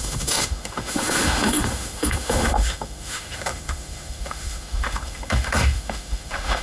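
Yescom vehicle awning being folded and rolled up on a roof rack: fabric rustling, with scattered clicks and knocks from the aluminium poles and hinge joints. The loudest knock comes about five and a half seconds in.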